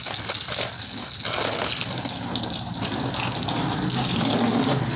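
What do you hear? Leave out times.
Water from a garden hose spraying onto a cat during a bath, with a few sharp knocks.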